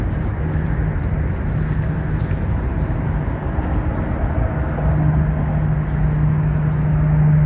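Steady low rumble of city traffic with an engine hum that swells about halfway through and drops away near the end as a vehicle passes, with faint high ticks scattered over it.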